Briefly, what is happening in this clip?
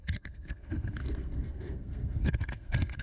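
A small fishing boat's engine runs with a low, steady rumble.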